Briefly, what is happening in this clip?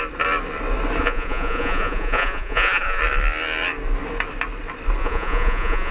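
Onboard sound of a Greeves Hawkstone two-stroke single-cylinder scrambler engine under race load, revving up and down over and over as the rider works the throttle over the rough course. Wind rumbles on the microphone throughout, with frequent knocks and rattles as the bike hits bumps.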